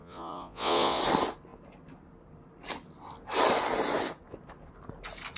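A person slurping spicy instant ramyeon noodles from chopsticks, two loud slurps about three seconds apart, with faint chewing clicks between.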